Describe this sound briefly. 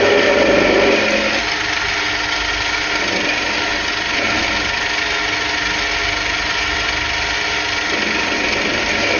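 Small metal lathe running with a steady motor whine while a cutting tool turns mild steel round bar. The rougher cutting noise grows louder and fades away again several times as the tool is fed in.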